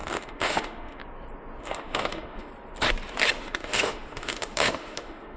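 Duct tape being peeled off a small metal tin, in a series of short ripping pulls.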